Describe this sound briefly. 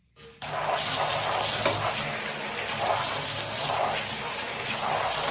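Shower-style water jet spraying down onto three smartphones lying in a plastic tub: a steady rushing hiss of water.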